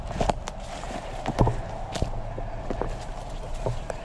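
Footsteps on a dirt path littered with sticks and dry leaves: a series of irregular crunches and snaps under a low rumble of wind or handling on the microphone.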